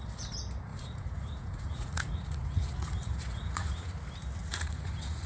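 Footsteps through a palm grove over dry fallen leaves, with a low rumble of wind or handling on the phone microphone and two sharp snaps a second and a half apart. A bird calls faintly in a steady repeating pattern.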